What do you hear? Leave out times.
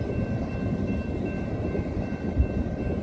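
Freight train of empty intermodal well cars rolling past: a steady rumble of wheels on rail, with a steady high ringing held over it.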